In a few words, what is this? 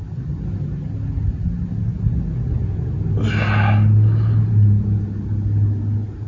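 rumble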